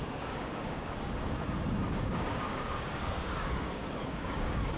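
Wind buffeting the microphone over a steady outdoor rush, with stronger gusts about halfway through and near the end.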